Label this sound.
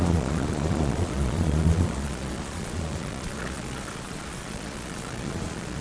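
thunderstorm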